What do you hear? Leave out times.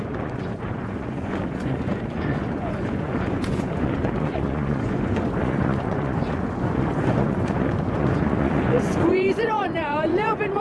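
Wind buffeting the microphone throughout.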